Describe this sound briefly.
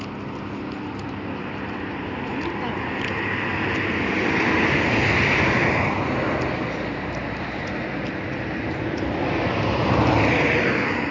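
Road traffic with no one speaking: two vehicles pass, each a rush of tyre and engine noise that swells and fades.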